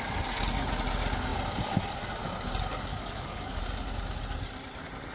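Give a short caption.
Diesel engines of a backhoe loader and farm tractors running.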